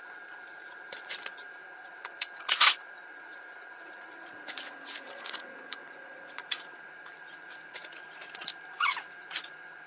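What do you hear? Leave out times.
A metal spoon scraping and clinking in a stainless steel mixing bowl of creamy filling, with soft handling of flour tortillas.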